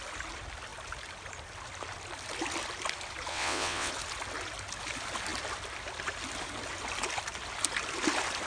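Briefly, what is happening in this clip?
Small lake waves lapping and splashing at a shallow, rocky shoreline.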